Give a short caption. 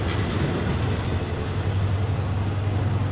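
Passenger train running along the track, heard from inside a third-class coach.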